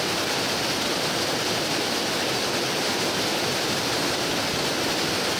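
Small river waterfall pouring down onto the rocks and the bathers standing beneath it: a loud, steady rush and splash of falling water.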